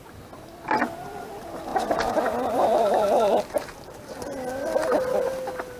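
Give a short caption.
A flock of chickens, mostly roosters, calling.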